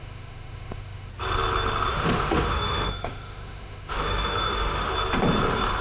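Desk telephone's bell ringing twice, each ring lasting under two seconds with a pause of about a second between.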